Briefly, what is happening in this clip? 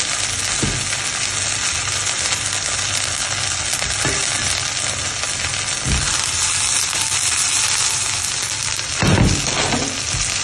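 Sliced stinkhorn eggs sizzling steadily in a frying pan, with a few sharp knocks of a spatula against the pan.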